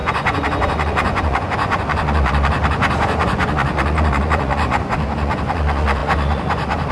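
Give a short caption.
A woman panting rapidly with her tongue out: quick, shallow breaths in and out, like a panting dog, in the 'dog breath' (Bhairava) breathing exercise.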